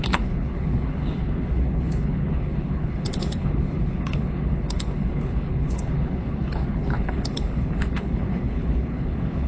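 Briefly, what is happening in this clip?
Computer keyboard being typed on in short runs of keystrokes and single taps with pauses between, over a steady low room hum.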